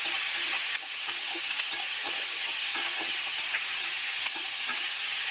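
Chopped onion and capsicum sizzling in hot mustard oil in a metal kadai, a steady hiss, while a metal spatula stirs them with scattered scrapes and clicks against the pan.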